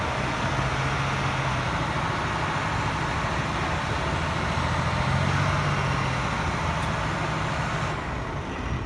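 A heavy snowplow truck's engine running with a steady low hum under a noisy rush as the truck skids on the snowy roadway; the sound fades about seven and a half seconds in. Near the end, wind buffets the microphone.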